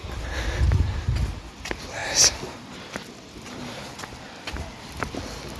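Footsteps on a stone-slab path, with a loud low rumble about a second in and a short hiss a little past two seconds.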